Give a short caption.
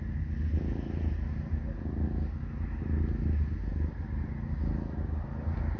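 Kitten purring, a low, rhythmic purr that swells and fades in a loose cycle.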